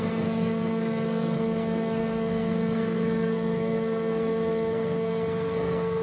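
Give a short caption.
Hydraulic baling press for wood shavings running: a steady motor-and-pump whine that shifts in pitch several times as the ram cycles, with a few short knocks.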